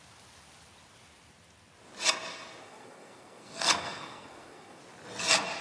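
Three rasping scrape strokes about a second and a half apart, each swelling to a sharp peak and then trailing off.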